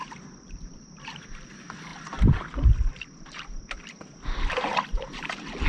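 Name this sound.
water splashing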